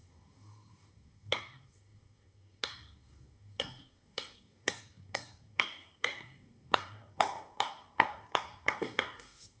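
Silicone pop-it fidget toy having its bubbles pressed one at a time by a finger, giving about fifteen sharp pops. They start slowly and come quicker toward the end, about two or three a second.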